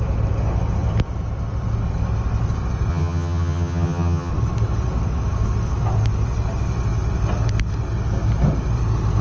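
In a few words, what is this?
dump truck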